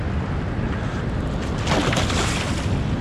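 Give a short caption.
Choppy, fast-flowing spillway tailwater and wind buffeting the microphone, a steady low rushing noise.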